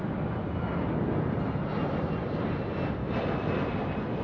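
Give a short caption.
Jet aircraft engines running: a steady, loud rumbling noise.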